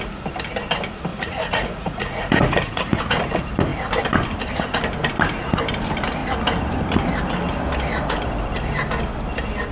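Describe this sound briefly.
Butterfly 828 kerosene pressure lantern burning with a steady hiss, while its base is worked by hand, giving irregular sharp metallic clicks and clinks. The lantern needs constant pumping to keep its pressure up.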